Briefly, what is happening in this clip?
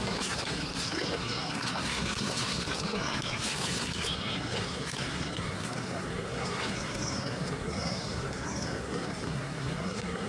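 Water splashing and sloshing as a fisherman works a net in shallow river water, in irregular splashes.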